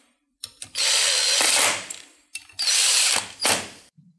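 Electric impact gun run in three short bursts, the last two close together, spinning ring-gear bolts down into a differential case. It is set to a very low torque so it only snugs them up.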